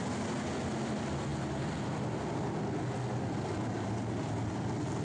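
Engines of a pack of dirt-track race cars running together, a loud, steady sound.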